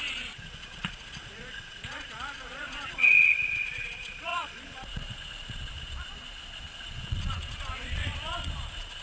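Football players and onlookers shouting during play, with a short, steady whistle blast, the kind a referee blows, about three seconds in. Wind rumbles on the microphone through the second half.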